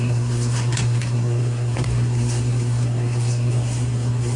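Clothes hangers clicking against a metal clothing rack as garments are pushed along it: a few sharp clicks, the clearest about a half and one and a half seconds in, over a steady low hum.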